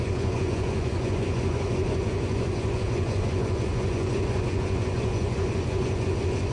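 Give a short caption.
Passenger train running slowly, a steady low engine hum and rolling rumble heard from an open carriage window.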